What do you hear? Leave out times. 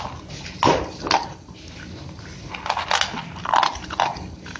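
Havanese dog chewing dry kibble from a stainless steel bowl: irregular crunches and bites, some in quick clusters with short pauses between.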